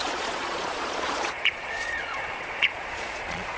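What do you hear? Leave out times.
Radio-tracking receiver.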